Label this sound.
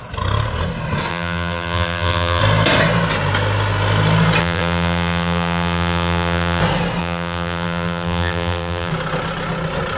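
tractor engine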